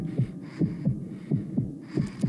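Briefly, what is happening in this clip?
Closing soundtrack.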